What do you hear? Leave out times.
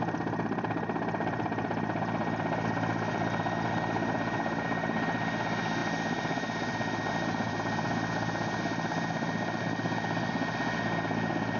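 Mil Mi-171 (Mi-8AMT) twin-turboshaft helicopters taxiing with rotors turning: a steady high turbine whine over a continuous low rotor and engine drone.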